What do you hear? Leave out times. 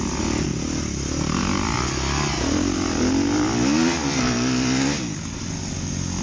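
Dirt bike engine revving up and down as the bike is ridden off-road, its pitch rising and falling with each throttle blip and gear change, with occasional knocks and rattles from the bike over rough ground.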